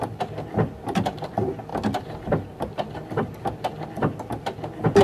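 Sewing machine stitching slowly on a blanket stitch, its needle mechanism making a quick run of light clicks. About five seconds in, a steady motor hum sets in as the machine speeds up.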